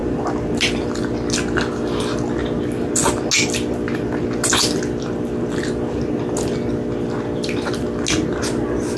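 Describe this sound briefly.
Close-up wet chewing and biting on braised pork hock, sticky skin and tendon, with scattered lip smacks and sharper smacks now and then.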